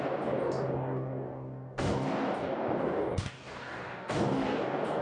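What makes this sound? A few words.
rifle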